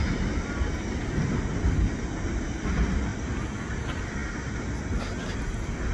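Freight train's cars rolling away on the rails, a low, steady rumble of wheels that grows fainter as the train recedes.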